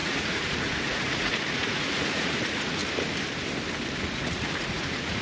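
Wind: a steady rushing hiss with an uneven low rumble of gusts buffeting the microphone.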